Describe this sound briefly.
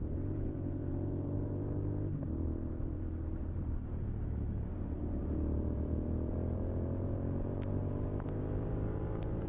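Royal Enfield Continental GT 650's parallel-twin engine accelerating through the gears.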